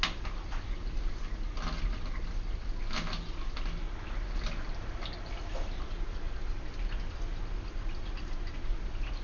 Sound effects > Other
Water dripping on my ceiling
Some water apparently dripping inside my house's ceiling, creating a river like sound. My roommate makes some noise in the beginning. Recorded with the integrated microphones on a Zoom H5, stereo settings.
dripping, h5, water